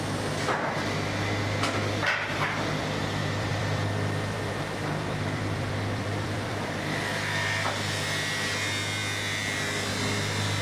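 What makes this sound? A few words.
notcher machine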